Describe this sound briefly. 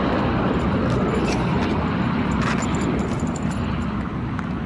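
Boeing B-17G Flying Fortress's four Wright R-1820 Cyclone radial engines at takeoff power, a steady propeller drone as the bomber runs down the runway, lifts off and climbs away.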